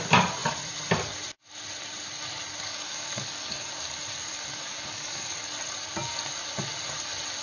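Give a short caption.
Sliced onions, and later zucchini slices, frying in hot olive oil in a stainless steel pan with a steady sizzle. A wooden spoon knocks against the pan a few times, and the sizzling cuts off abruptly several times.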